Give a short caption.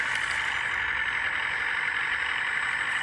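1/14-scale RC trucks and construction machines running: a steady whine of small motors with engine-like truck noise, wavering up and down in pitch as the machines work.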